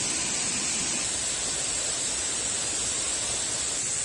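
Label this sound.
water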